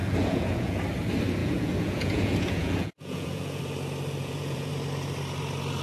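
Heavy engine running with a low rumble. About three seconds in it cuts out suddenly, and a steady, low engine hum at idle follows.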